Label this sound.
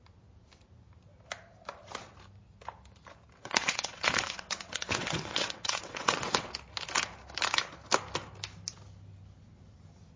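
plastic bag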